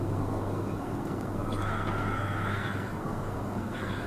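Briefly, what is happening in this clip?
A crow cawing faintly.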